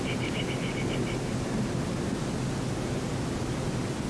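Steady hiss of an old lecture recording in a pause between sentences. A short, rapid, high-pitched beeping of two tones together runs for about the first second, then stops.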